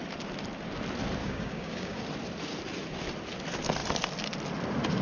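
Sea surf rushing steadily onto the shore, swelling louder near the end as a wave comes in.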